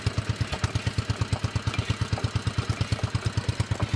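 Petter single-cylinder petrol engine running steadily, belt-driving a Southern Cross Billabong crosshead water pump, with an even, rapid chugging beat of about eight a second.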